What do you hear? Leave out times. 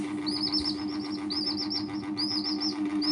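Baby chickens peeping.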